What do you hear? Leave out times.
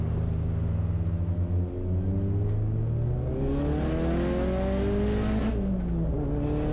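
Race car engine heard from inside the stripped cabin as the car drives, its revs rising and falling.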